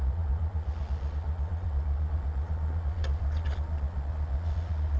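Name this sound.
locomotive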